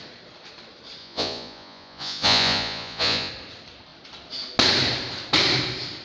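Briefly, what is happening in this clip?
Kicks landing on a hanging heavy punching bag: about a dozen sharp thuds at an irregular pace, several coming in quick twos and threes.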